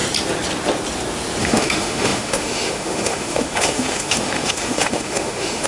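Two people chewing dumplings with their mouths full: quiet, irregular chewing with many small wet clicks and smacks.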